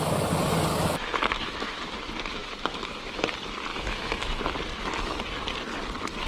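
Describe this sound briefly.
Rushing water of a small flowing creek, an even hiss.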